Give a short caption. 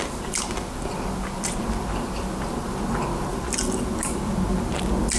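A person chewing a mouthful of Mom's Touch Thigh Burger, a fried chicken thigh burger, with many short wet mouth clicks and smacks scattered throughout.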